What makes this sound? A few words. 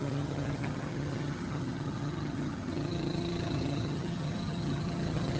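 vehicle engine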